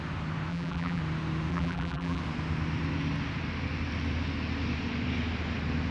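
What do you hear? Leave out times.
A steady low engine hum under a broad hiss, like a motor vehicle running nearby.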